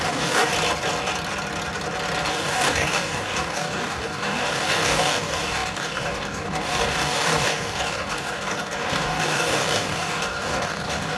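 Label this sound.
drill press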